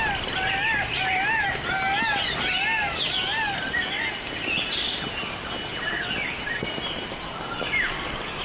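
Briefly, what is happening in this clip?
Forest birds chirping and calling.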